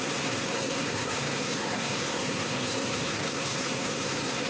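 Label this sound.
motorcycle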